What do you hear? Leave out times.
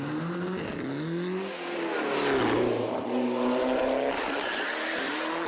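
Ford Sierra Cosworth's turbocharged four-cylinder engine driven hard, revving up and dropping back again and again as the car accelerates, shifts and lifts for corners.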